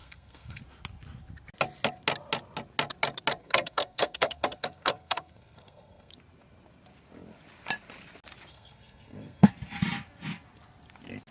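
A metal spoon beating raw eggs in a metal bowl: quick, even clinks, about seven a second for three or four seconds. Later a pig grunts a few times.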